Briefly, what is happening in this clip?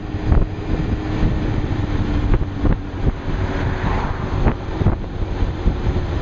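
Wind buffeting a helmet-mounted microphone on a moving motorcycle, with many gusts and thumps over a loud steady rumble. The Suzuki GSX-R 1000's inline-four engine runs faintly underneath.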